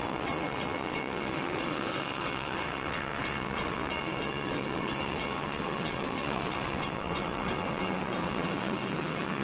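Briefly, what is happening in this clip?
Passenger coaches rolling past close by, a steady noise of steel wheels on rail with many fine clicks.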